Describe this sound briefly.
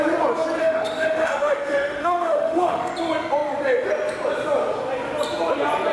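Overlapping chatter of players and spectators echoing in a gymnasium, with a basketball bouncing on the hardwood floor now and then.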